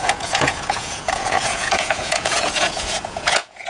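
Hard plastic of a vintage Kenner A-Wing Fighter toy being handled: light rubbing with several sharp plastic clicks, the loudest about three and a half seconds in, after which the sound briefly drops out.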